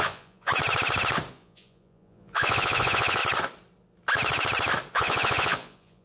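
SRC RPK airsoft electric gun with an all-metal gearbox firing on full auto in five short bursts. Each burst is a rapid rattle of shots lasting about half a second to a second, and the last two come almost back to back.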